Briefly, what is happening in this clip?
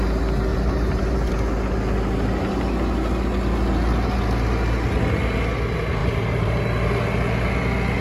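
2014 Bobcat T770 compact track loader's diesel engine running steadily.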